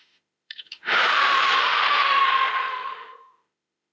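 A man breathing out in one long, audible sigh close to a headset microphone: the deliberate deep breath that closes a round of EFT tapping. A faint whistle runs through the exhale, and a couple of faint clicks come just before it.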